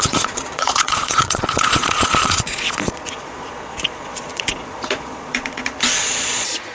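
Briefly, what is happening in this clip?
Parts inside a Brother WP-95 word processor being handled and pulled apart: irregular clicks, rattles and scraping of plastic and metal.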